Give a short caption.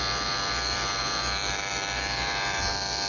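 Electric hair clipper running steadily, its blade lever set to the high zero position, cutting short hair in a fade.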